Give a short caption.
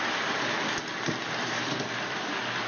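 O-gauge toy train running around the layout's track: a steady whir and rumble of motor and wheels, with a few faint clicks.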